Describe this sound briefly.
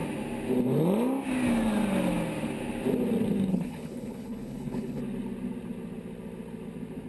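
The 4.7-litre V8 of a 2011 Aston Martin V8 Vantage S is first revved several times while stationary in neutral, the note rising and falling with each blip.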